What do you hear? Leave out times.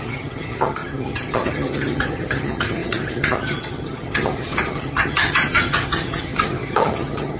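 A metal spoon beating eggs and chopped vegetables in a glass bowl.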